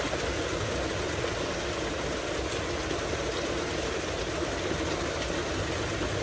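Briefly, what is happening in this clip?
A tubewell's large outlet pipe pours a heavy, steady stream of water into a concrete tank, over an even drone from the pump.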